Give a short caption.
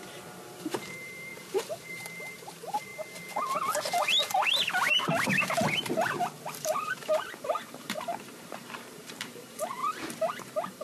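Guinea pigs scrabbling and rustling through wood-shaving bedding in a wire cage, in irregular clusters of scratchy patter.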